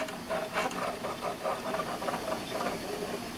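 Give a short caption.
Homemade pen-plotting drawing machine running. Its drive makes a wavering whine while the jointed arms move the pen over the paper, with fast irregular ticking throughout.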